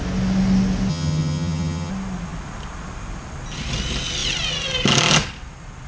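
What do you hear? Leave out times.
A power drill driving screws into the wooden fence gate to mount its hardware. Its motor whines as it spins up, and it drives in five short loud bursts, over a steady low hum.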